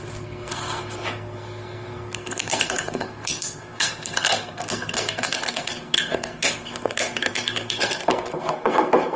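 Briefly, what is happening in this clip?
A mallet knocking apart the glued mortise-and-tenon joints of a teak chair frame.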